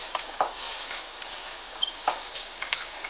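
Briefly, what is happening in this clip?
Irregular sharp knocks from a small hammer tapping at the wedge that locks the rotor of a neodymium-magnet motor, over low room noise.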